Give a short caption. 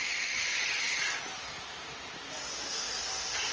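Handheld electric power drill boring into the steel tube of a trailer frame, a steady loud whirring grind.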